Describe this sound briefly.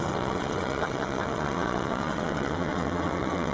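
Fieseler Storch's piston engine droning steadily as the aircraft flies slowly overhead with flaps extended, in minimum-speed slow flight.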